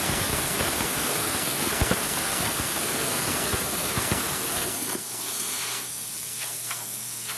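CNC plasma torch cutting steel plate: a loud, steady hiss. About four and a half seconds in it turns a little quieter, with a low hum and crackling pops, then fades out near the end.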